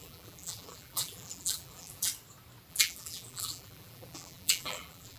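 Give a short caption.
Wet chewing and mouth clicks of a person eating rice and dal by hand: short, irregular smacks.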